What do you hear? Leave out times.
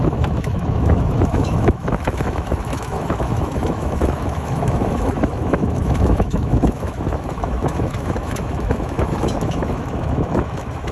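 Steady roar of wind and road noise in a moving car, with a heavy low rumble and many small sharp taps throughout.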